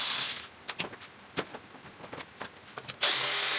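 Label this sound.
jigsaw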